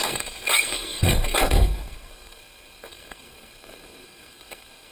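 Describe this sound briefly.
Rustling and a few sharp clicks.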